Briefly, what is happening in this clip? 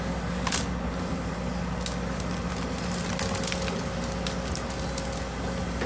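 Case CX210D excavator's diesel engine running steadily with a low hum while the machine swings and digs, with a handful of sharp cracks and clicks over it.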